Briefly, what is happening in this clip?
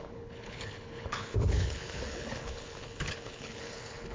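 Rib-eye steak with a pepper crust sizzling faintly on a hot grill grate as metal spatulas scrape under it and lift it.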